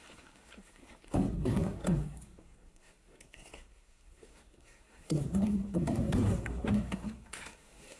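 Two bursts of low thudding and rumbling from loose earth and stones on a steep dirt slope: a short one about a second in and a longer, louder one from about five to seven seconds in.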